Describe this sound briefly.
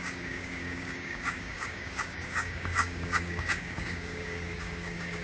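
Cloth rubbing over the foam of a Yeezy Foam Runner shoe, buffing in toothpaste.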